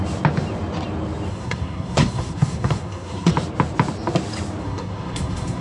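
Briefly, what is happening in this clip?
A drinking glass rolled and pressed over slices of white bread on a plastic cutting board to flatten them: a rubbing scrape.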